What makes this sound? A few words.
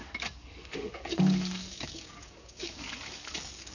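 hand pump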